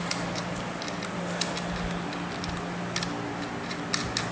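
Scattered light clicks and taps of a pole saw's plastic sprocket cover and chain being handled as the cover is pressed onto the bar, a few close together near the end, over a steady low hum.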